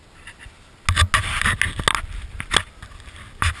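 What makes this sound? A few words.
knocks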